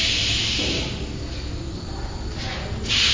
Ehrenfeld, Köln, Deutschland - wohn-bar - passagen exhibtion - pneumatic lamps
At an exhibition room of the wohn-bar during the passagen 2014. The sound of a pneumatic neon light installation.
soundmap nrw - art spaces, topographic field recordings and social ambiences
Cologne, Germany, 18 January 2014